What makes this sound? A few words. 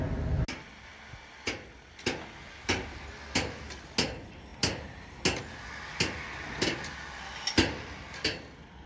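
hammer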